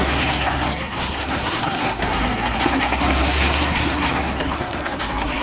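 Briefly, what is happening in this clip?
Heavy diesel earthmoving machinery running, its engine rising and falling with the load, with scattered metallic clanks and squeaks.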